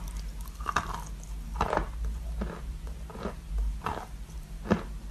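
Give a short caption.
A person biting and chewing a piece of chalk close to the microphone.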